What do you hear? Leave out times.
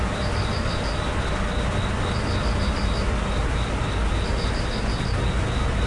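A chirping insect.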